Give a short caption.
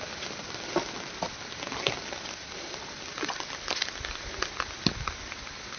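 Heavy rain falling.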